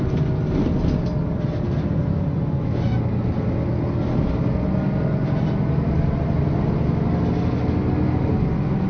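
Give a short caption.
1999 MAN NG 262 articulated city bus running under way, its diesel engine and drivetrain a steady drone whose pitch rises and falls slowly with the driving.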